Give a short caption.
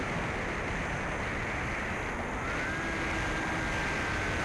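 Rushing airflow over an onboard camera on a Bixler 2 RC foam plane in flight, together with the whine of its brushless electric motor and propeller.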